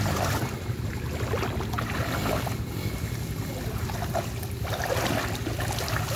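Water sloshing and splashing as people wade through a shallow stream, dragging a fishing net, over a steady low rumble of wind on the microphone.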